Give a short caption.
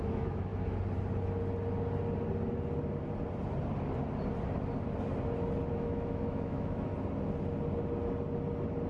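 Iveco Cursor diesel engine and ZF automatic gearbox of a Heuliez GX 317 city bus, heard from inside the passenger cabin while the bus drives along at speed. Steady engine drone with tones that drift slowly in pitch, over road and tyre noise.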